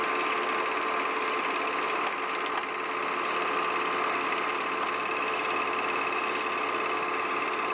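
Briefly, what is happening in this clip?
A film projector running steadily: an even mechanical whir with a constant hum.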